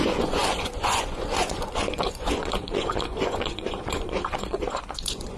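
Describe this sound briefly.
Biting into a chocolate wafer bar and chewing it: crisp, crackly crunching throughout.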